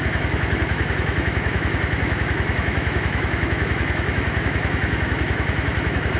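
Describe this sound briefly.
Engine-driven water pump running steadily and loud, pumping out a nearly drained pond, with an even fast pulse from the engine.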